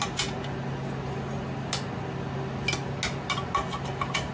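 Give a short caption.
Scattered metal clicks and clinks of an offset wrench working the bolts of an old drill press motor being taken apart, at uneven intervals over a steady low hum.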